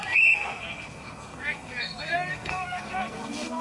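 A referee's whistle gives one short, loud blast about half a second in, followed by voices shouting across the pitch.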